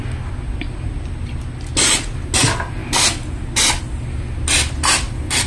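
Cooking spray squirted onto a waffle iron in about eight short hissing bursts, beginning about one and a half seconds in.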